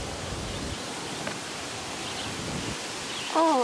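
Outdoor woodland ambience: a steady, even hiss, with a low rumble in the first second. A woman's voice starts near the end.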